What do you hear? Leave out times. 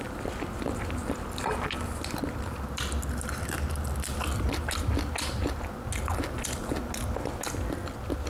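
Close-up chewing of balut duck egg and herb leaves: wet mouth sounds with many small, irregular clicks and smacks.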